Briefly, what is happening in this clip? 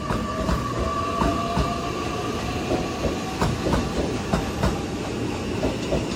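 JR West 227 series 1000 electric train pulling away past the platform: its traction motor whine rises steadily in pitch as it accelerates, with a rumble and repeated clacks of the wheels over the rail joints.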